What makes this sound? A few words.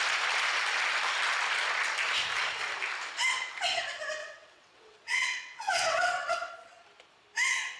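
applause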